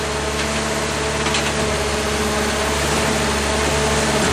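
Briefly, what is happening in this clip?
Twin-Cut portable sawmill running steadily, its engine and circular blade humming.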